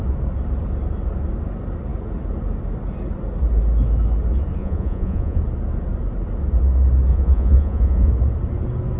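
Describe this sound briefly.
Car road and engine noise heard from inside the car.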